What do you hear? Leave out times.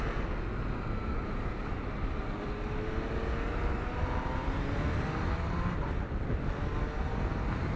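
MV Agusta Turismo Veloce 800's inline-three engine accelerating hard through the gears, its pitch sweeping upward several times over a steady rush of wind and road noise.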